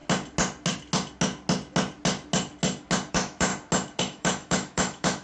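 Hammer blows striking a Type-C phone charger on a tile floor, in a fast, steady rhythm of about three to four hits a second.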